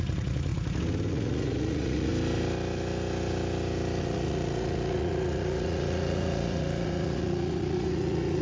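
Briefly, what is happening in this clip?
Can-Am Outlander 800R XMR's Rotax V-twin running through a Speedwerx slip-on exhaust.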